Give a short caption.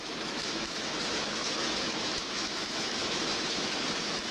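N gauge model trains running over the layout's track: a steady, dense rattle of small metal wheels on the rails and rail joints, with fine clicks through it.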